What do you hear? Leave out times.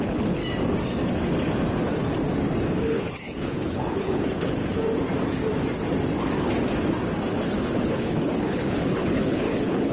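Freight cars of a CSX mixed freight train rolling past close by.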